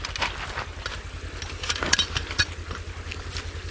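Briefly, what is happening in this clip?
Hands pulling sticks and mud out of a beaver dam.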